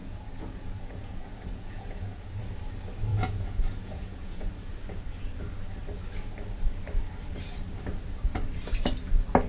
Tallinn, Baltijaam manhole covers - Tallinn, Baltijaam manhole covers (recorded w/ kessu karu)
hidden sounds, miniature omnidirectional microphones pushed through small holes in two manhole covers by an exits to the quais at Tallinns main train station